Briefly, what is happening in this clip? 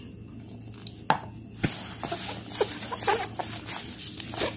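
Stiff odading dough being stirred and squashed with a wooden spoon in a plastic bowl: a quick, uneven run of scrapes, squelches and knocks against the bowl.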